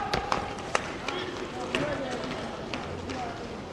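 Inline roller hockey in play: several sharp clacks of sticks and puck, with indistinct shouting from players.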